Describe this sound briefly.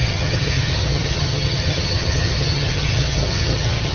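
A CPKC freight train rolling past, a steady rumble with thin high wheel squeals.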